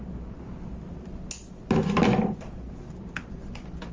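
Scissors snipping the thread on a small ribbon bow, a sharp click about one and a half seconds in, followed by a louder clatter of handling about two seconds in and a couple of faint clicks.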